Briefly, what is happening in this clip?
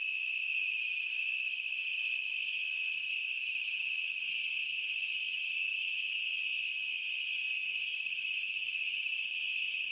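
Steady high-pitched whistle from a liquid-oxygen tank trailer's unloading valves and piping while the cargo is transferred.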